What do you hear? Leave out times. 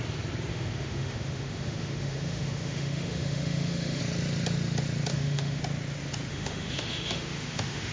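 Cleaver chopping crispy roast pork on a thick wooden chopping block.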